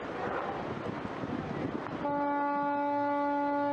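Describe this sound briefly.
Ship's horns sounding two long steady blasts.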